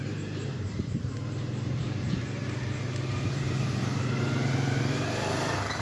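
A motor vehicle's engine runs with a steady low hum. From about two seconds in, its pitch rises and it grows louder, then it eases off near the end.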